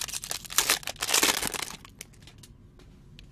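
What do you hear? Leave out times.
Foil trading-card pack of 2019 Bowman Jumbo crinkling as it is handled and torn open.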